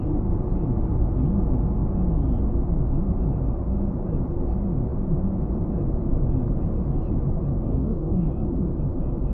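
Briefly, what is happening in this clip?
Steady low rumble of a car's engine and tyres at road speed on asphalt, heard from inside the cabin.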